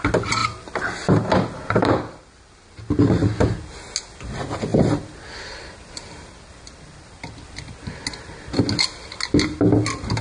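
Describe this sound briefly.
Irregular clattering and clicking of tools and small metal parts being handled on a wooden workbench.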